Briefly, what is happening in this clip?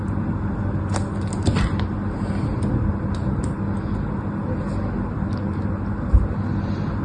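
A utility knife blade shaving and cutting a bar of soap, with scattered crisp cracks and crunches as flakes break off.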